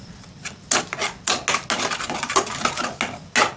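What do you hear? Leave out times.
Slotted metal spatula scraping and clicking against a karahi as onion-tomato paste is stirred and fried.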